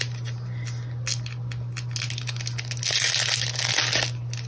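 Crinkling and tearing of a small plastic packet being opened, starting about two seconds in and loudest in the last two seconds, with one sharp click near the end.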